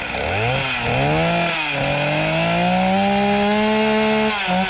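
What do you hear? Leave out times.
Gas chainsaw bucking tamarack logs.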